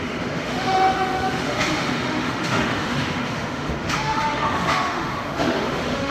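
Ice hockey play in an indoor rink: a steady wash of arena noise broken by several sharp knocks of sticks, puck and bodies against the ice and boards.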